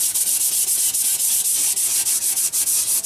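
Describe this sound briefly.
Scotch-Brite pad scrubbing the wet lower liner sealing bore of a CAT D13000 engine block, cleaning it with WD-40.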